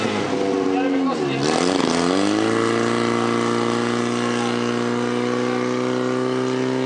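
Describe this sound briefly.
Portable fire pump engine running hard as it drives water through the attack hoses.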